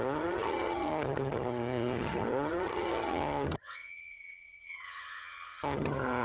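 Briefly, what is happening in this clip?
Infiniti G37's 3.7-litre V6 free-revving while parked.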